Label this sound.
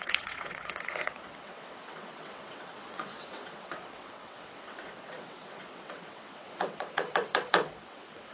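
pouring water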